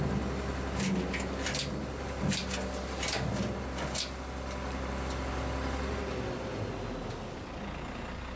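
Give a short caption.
An old dump truck's engine runs steadily while its bed is tipped and a load of dirt slides out, with scattered knocks and clunks.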